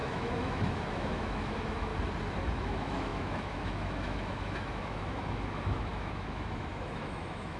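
Departing passenger train rolling away over the station tracks: a steady rumble from its carriages that fades gradually, with a couple of sharp wheel clacks over the rail joints or points.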